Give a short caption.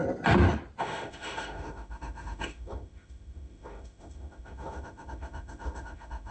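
Light scraping and small clicks of a fine hand tool working on a pocket-watch case ring.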